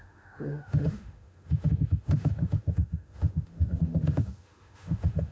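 Computer keyboard typing: runs of rapid key clicks with short pauses between them.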